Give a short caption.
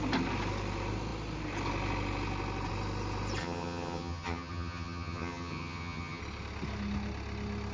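JCB 3DX backhoe loader's four-cylinder diesel engine running steadily under hydraulic load as the backhoe lifts a large log in its bucket.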